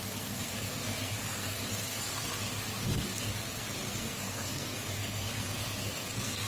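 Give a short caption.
Bottle gourd pieces and green chillies sizzling in oil in a pot while a spatula stirs them.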